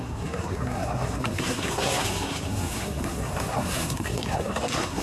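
Kayak paddle strokes: water swishing and dripping off the paddle blades at an irregular pace, over a steady low rumble of wind on the microphone.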